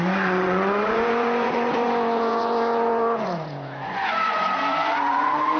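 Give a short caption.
Drift cars sliding with engines held at high, fairly steady revs over tyre squeal: first a red Subaru Impreza.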